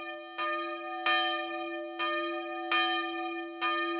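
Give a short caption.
A single bronze church bell swinging in its tower frame and ringing steadily.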